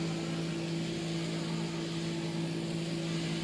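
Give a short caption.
Sheep-shearing machine running with a steady motor hum.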